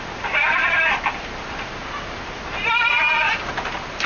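Etawa goat kid bleating twice, two short high bleats about two seconds apart, with a couple of sharp knocks near the end.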